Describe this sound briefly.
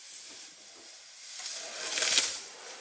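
African bull elephant feeding in tall grass.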